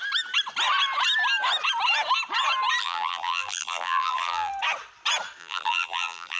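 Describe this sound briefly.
Several dogs barking and yelping at once in a dense, unbroken din.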